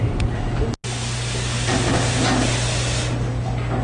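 A steady hiss starts abruptly about a second in and cuts off suddenly near the end, over a low steady hum.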